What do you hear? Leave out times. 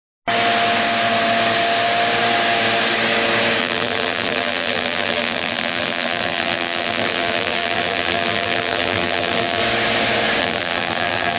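Valtra S353 tractor running under load while working a Pöttinger Novacat X8 triple mower: a steady engine and machine drone with several held tones over a hissing noise.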